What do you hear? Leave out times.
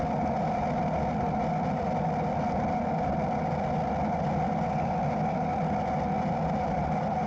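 Mountain bike's knobby tyres humming on asphalt at speed, a steady drone whose pitch creeps slightly higher as the bike speeds up, under a continuous rush of wind.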